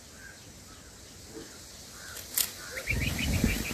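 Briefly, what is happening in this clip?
Red-whiskered bulbul nestlings begging as the parent comes to feed them.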